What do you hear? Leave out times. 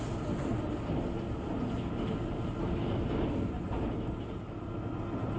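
Inside a KiHa 72 series diesel railcar under way.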